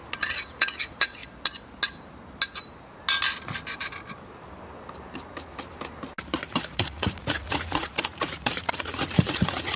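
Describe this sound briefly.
Wire whisk beating eggs and sugar in an enamel bowl: a fast, continuous run of scraping clicks.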